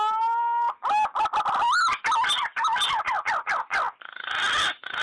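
Green pigeon (punai) calling: a rising whistled note, then a rapid run of warbling whistles, ending in three rough, rasping notes.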